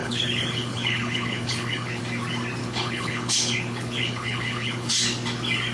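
Scarlet macaw preening: soft high chirps repeating throughout, with three brief rustles of feathers, one right at the start, one about three and a half seconds in and one about five seconds in.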